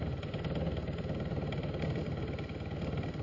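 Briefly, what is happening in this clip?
Titan TM25V milling machine running at about 530 RPM, its 9 mm end mill taking a 2.5 mm deep conventional-milling cut in bright mild steel: a steady spindle-and-cutting sound, with the small machine coping with no problem.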